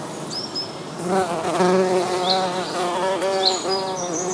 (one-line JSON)
{"title": "Llanrug, Gwynedd, UK - Bumble Bees", "date": "2016-06-14 09:40:00", "description": "Bumble Bees feeding on a yellow flowered shrub, recorded on a Sony M10 with inbuilt mics.", "latitude": "53.14", "longitude": "-4.17", "altitude": "147", "timezone": "Europe/London"}